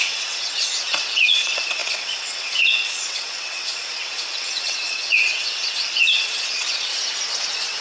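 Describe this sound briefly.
Small woodland birds singing: many short, high chirps and trills throughout, over a steady high hiss of forest ambience.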